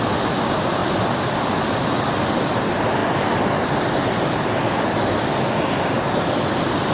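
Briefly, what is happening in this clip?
Steady, even rush of creek water running over rocks and a small cascade.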